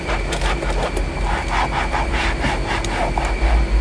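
Cloth rubbing over a car's interior door panel in quick, uneven wiping strokes, several a second.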